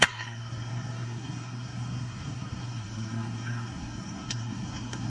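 A prototype slowpitch softball bat hits the ball with one sharp crack, less than half a second in, over a steady low hum.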